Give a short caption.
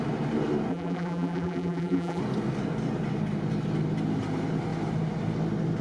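A car's engine and tyre noise heard from inside the cabin while driving along steadily: a continuous low drone.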